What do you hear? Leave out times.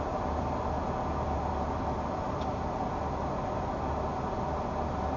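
Steady cockpit noise of an Embraer 175 descending on approach: an even rush of airflow over the flight deck with a constant hum underneath.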